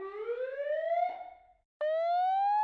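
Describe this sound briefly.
Emergency vehicle siren in wail mode.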